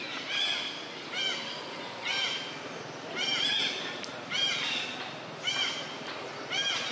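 An animal's short, high call repeated about once a second, each call a brief rising-and-falling cry.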